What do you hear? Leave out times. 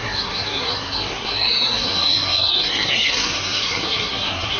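Small birds chirping and twittering in many short, quick calls throughout, over a steady low hum.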